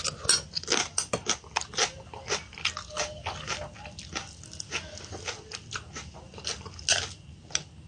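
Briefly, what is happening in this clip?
Close-up eating sounds: a person chewing spicy stir-fried instant noodles, with irregular clicks of metal chopsticks against the bowl.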